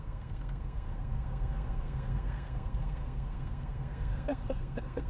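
Steady low engine and road noise of a slowly moving vehicle, heard from inside the cabin.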